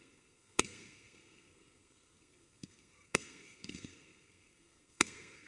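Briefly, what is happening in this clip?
Aerial firework shells bursting.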